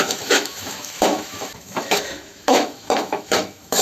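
A ladle scraping and tossing cooked rice against a metal kadai as fried rice is mixed, in about nine uneven strokes roughly half a second apart.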